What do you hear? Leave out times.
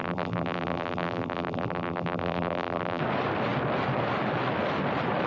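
Steady rush of wind over the microphone of a camera mounted on a car's roof, mixed with tyre and road noise from the car driving along.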